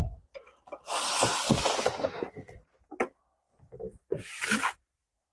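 Cardboard box and plastic packaging rustling and scraping as a new lawnmower is unpacked, in several bursts, the longest about a second in, with a sharp click around three seconds.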